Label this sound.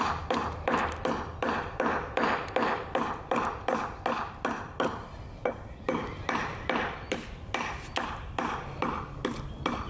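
hammer on stone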